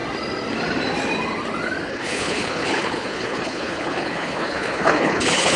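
New York City subway R68 train noise heard at the platform, with a rising whine in the first two seconds and a hiss that sets in after about two seconds and stops near the end.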